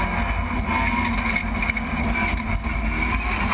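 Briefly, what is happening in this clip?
Rally car engine heard from inside the stripped, roll-caged cabin, running hard at high revs on a special stage, its pitch rising and falling repeatedly as the car accelerates and slows.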